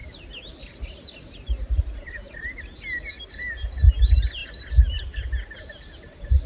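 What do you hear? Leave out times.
Mixed songbird chirps and trills, with short runs of repeated high notes, over irregular low rumbles on the microphone.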